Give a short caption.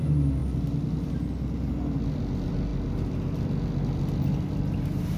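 Engine of a bus on the move, heard from inside the passenger saloon, over road rumble.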